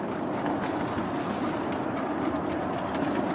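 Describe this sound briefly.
A 7¼-inch gauge miniature steam locomotive running along its track with a steady, noisy rumble and hiss.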